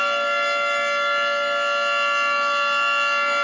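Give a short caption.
Federal Signal 2T22A two-tone outdoor warning siren sounding its steady Full Alert signal for a monthly test: a loud, constant chord that holds its pitch without rising or falling.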